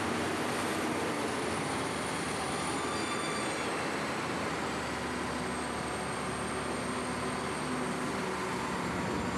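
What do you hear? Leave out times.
HELI ZL50 wheel loader's diesel engine working under load as it scoops and lifts a bucket of dark bulk material, the engine note rising and falling with the work.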